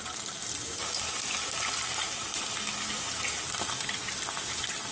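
Small balls of cornflour-coated minced mutton (keema) sizzling as they fry in hot oil, a steady hiss with scattered pops and crackles.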